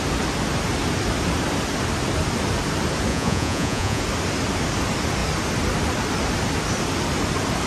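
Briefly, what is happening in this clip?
Kegon Falls, a tall waterfall, heard as a steady, unbroken rush of falling water.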